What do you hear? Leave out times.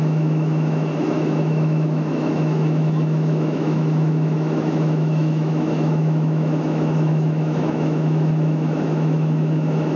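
Cabin drone of a Let L-410 UVP-E20's twin Walter M601E turboprop engines and propellers in cruise flight: a loud, steady low hum that pulses slowly and evenly, with a fainter high whine over it.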